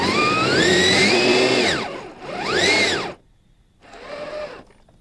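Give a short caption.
Electric motor and gear drivetrain of 1/10-scale RC crawlers whining under throttle.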